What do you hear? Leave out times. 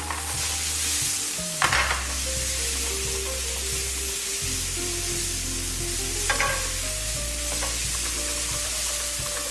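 Ground pork, garlic and chopped peppers sizzling steadily in a hot frying pan as they are stir-fried with a wooden spatula, with a few louder knocks along the way.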